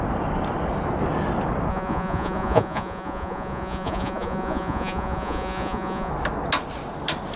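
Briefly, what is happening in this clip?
Click-type torque wrench tightening car wheel bolts to 100 ft-lb: a scattering of short, sharp metallic clicks and clinks as the wrench reaches torque and the socket is moved onto the next bolt. Steady traffic noise runs underneath.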